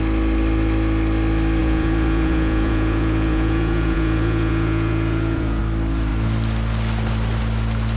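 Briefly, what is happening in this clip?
40 hp Mariner outboard motor running the boat under way.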